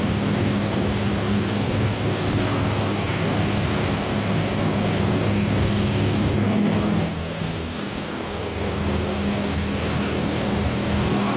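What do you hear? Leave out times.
Automatic car wash jets spraying water onto a car: a loud, steady hiss over a constant machinery hum.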